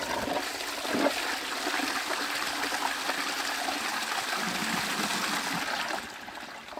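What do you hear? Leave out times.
Restored 1930s F Beale & Sons 'Burlington' cast-iron high-level cistern flushing.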